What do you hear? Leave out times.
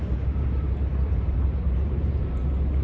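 Steady low rumble of outdoor ambient noise.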